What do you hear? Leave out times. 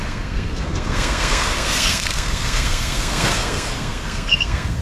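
Wind buffeting the microphone over the rush of waves along a sailboat's hull as it pounds upwind through a choppy sea.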